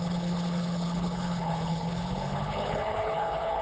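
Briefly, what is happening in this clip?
Honda CBR1000RR Fireblade's inline-four engine running at high revs under load, with wind rushing past the bike. The pitch slowly rises and falls.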